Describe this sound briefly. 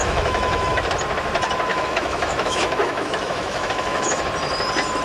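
Heavy diesel earthmoving machinery at work: the engines of a dump truck and a tracked loader running under load, a continuous mechanical din. A steady high whine runs through the first two-thirds.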